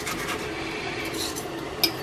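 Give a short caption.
Knife and fork scraping and clicking against a plate while cutting a steak: a handful of short, sharp clicks and scrapes, irregularly spaced, over a steady low hum.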